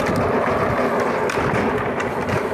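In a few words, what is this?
wheels rolling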